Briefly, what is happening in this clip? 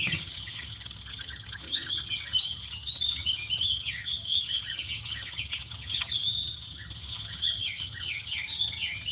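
Insects droning in a steady, high-pitched band.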